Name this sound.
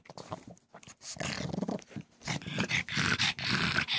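dog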